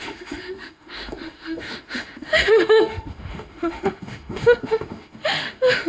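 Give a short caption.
An excited dog panting, mixed with a woman's short bursts of laughter.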